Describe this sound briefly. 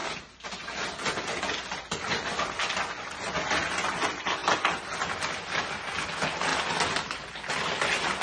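Loose gravel crunching and crackling under the wheels of a power wheelchair as it drives across a gravel bed. The sound swells and eases in uneven waves, with short lulls now and then.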